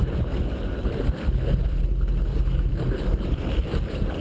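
Boat engine running steadily with a low hum, while water splashes and sloshes against the hull.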